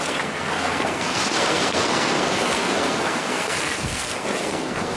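Sea surf washing over rocks and onto the beach, with some wind noise on the microphone.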